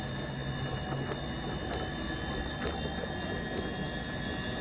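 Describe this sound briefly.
Siemens SWT 2.3 wind turbine heard from the top of its nacelle while it connects to the grid and powers up.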